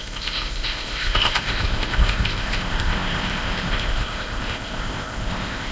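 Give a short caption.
Mountain bike descending a dirt and gravel trail: tyres crunching over the loose surface and the bike rattling, with wind rumbling on the microphone. A few sharp knocks from the bike hitting bumps.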